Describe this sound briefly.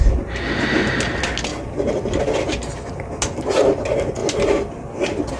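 Plastic parts of a Transmetal 2 Megatron action figure being handled and worked apart by hand: faint scratching and rubbing with scattered small clicks.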